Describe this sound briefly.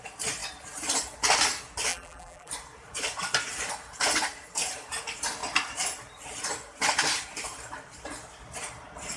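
Railway passenger coaches running past close by on the next track, their wheels clattering on the rails.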